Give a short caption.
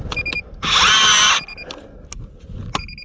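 StrikeMaster Lithium cordless electric ice auger.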